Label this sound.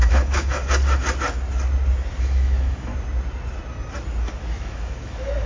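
hand saw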